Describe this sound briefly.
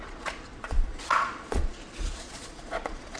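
Hands handling trading card boxes and foil packs on a tabletop: irregular knocks and taps, with rustling of plastic wrap.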